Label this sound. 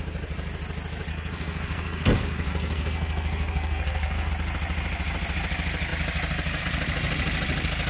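car engine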